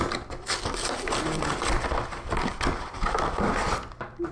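Plastic shrink-wrap being torn and peeled off a Pokémon trading card collection box: a dense run of crinkling and crackling with sharp little snaps, thinning out near the end.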